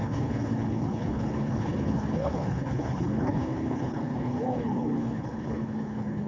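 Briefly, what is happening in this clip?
Camaro SS 1LE's V8 engine heard from inside the cabin, pulling steadily at high revs in fourth gear at close to 100 mph.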